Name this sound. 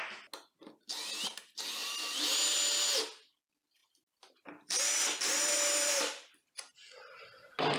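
hammer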